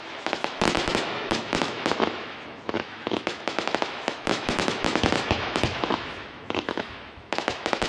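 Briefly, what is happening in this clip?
A fireworks display: rapid, dense crackling and popping from bursting crackle stars and shells, coming in waves that build and thin out.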